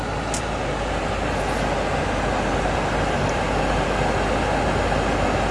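Steady road and engine noise inside a moving car's cabin, slowly getting a little louder.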